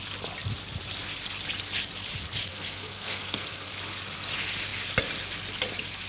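Lamb rib chops sizzling in oil in a frying pan as they are browned, with a single sharp click about five seconds in.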